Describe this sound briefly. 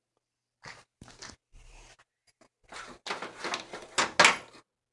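A cat eating dry kibble from a bowl on a tile floor.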